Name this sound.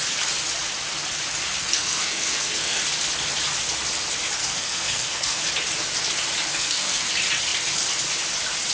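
shower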